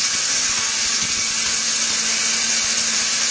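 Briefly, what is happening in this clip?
Band sawmill cutting lengthwise through a squared teak log.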